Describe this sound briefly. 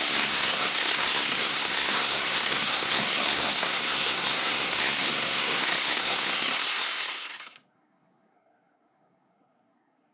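Bosch GBH 2-24 DFR rotary hammer driving a core bit through a wall.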